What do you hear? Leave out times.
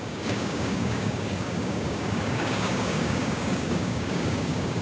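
Ocean surf breaking on a sandy beach.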